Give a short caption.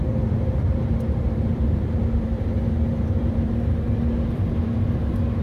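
Airbus A319-132's IAE V2500 turbofan engines heard from inside the cabin while climbing: a steady, loud rumble of engine and airflow with two constant droning tones, one low and one higher.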